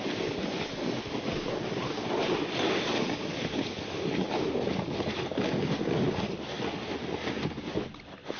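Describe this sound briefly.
A plastic ice-fishing sled being towed over snow, its hull scraping and hissing, with irregular crunches from the snowshoe steps.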